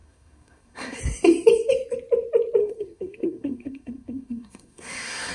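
Laughter: a sharp intake of breath about half a second in, then a long string of short 'ha' pulses, about four or five a second, falling steadily in pitch, and a long breath out near the end.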